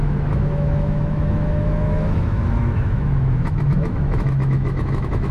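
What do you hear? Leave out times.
Supercharged 6.2-litre HEMI V8 of a modified six-speed manual Dodge Challenger Hellcat with catless mid-pipes, heard from inside the cabin while driving at highway speed.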